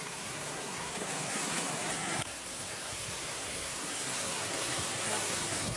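Whitewater rushing through a canoe slalom channel, a steady noise of churning water. The level drops abruptly about two seconds in, then builds again.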